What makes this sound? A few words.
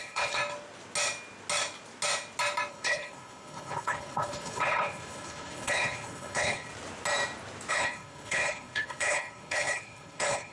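hammer on anvil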